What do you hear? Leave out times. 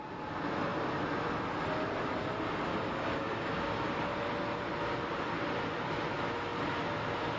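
Preserved vintage railway vehicle running along the track with a steady rolling noise and a faint steady whine.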